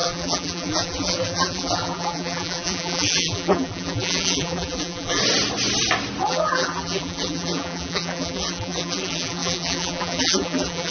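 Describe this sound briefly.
Pencil sketching on paper: quick scratchy strokes repeated over and over, with a few louder, harder strokes.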